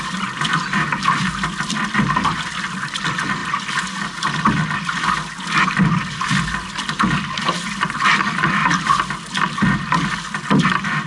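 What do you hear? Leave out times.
Water rushing and splashing along the hull and outrigger float of a six-person outrigger canoe under way, mixed with the splash of the crew's paddle strokes.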